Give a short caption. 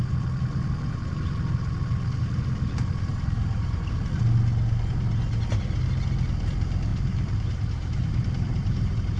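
Outboard motor on a fishing boat running steadily at low trolling speed, a constant low hum.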